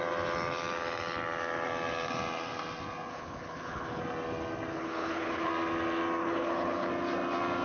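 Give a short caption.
Hirth 520 cc twin-cylinder boxer engine of a giant-scale RC Bücker Jungmeister biplane, turning a large propeller, heard in flight.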